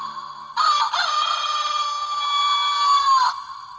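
A rooster crowing: the tail of one crow just as it starts, then a second long crow of almost three seconds that dips slightly in pitch at its end and fades away.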